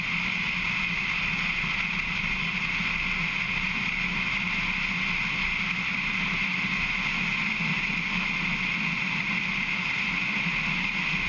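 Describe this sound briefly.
Race car engine running at speed, heard from on board under a constant high rush of wind and road noise.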